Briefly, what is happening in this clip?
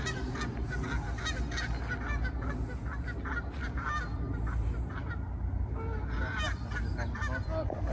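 Geese honking over and over, over a steady low rumble.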